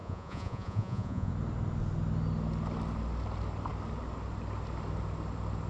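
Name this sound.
stream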